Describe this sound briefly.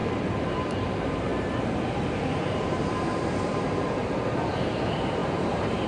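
Steady street ambience at a busy railway station, with crowd noise and passing voices and a train running on the station's tracks.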